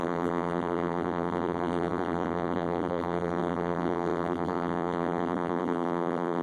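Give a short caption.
Steady cabin noise of an airliner in flight: an even rush of air and engine noise heard from inside the passenger cabin.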